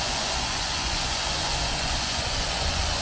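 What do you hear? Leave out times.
Fountain jets splashing steadily into a round stone basin: a continuous rushing hiss of falling water, over a low rumble.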